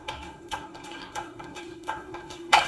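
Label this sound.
hydraulic press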